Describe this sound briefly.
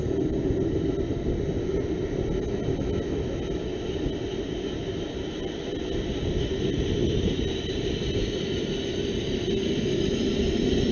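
A twin-engine helicopter's No. 1 turboshaft engine starting up: a whine climbs steadily in pitch over a lower rushing noise. It grows louder as the engine spools up.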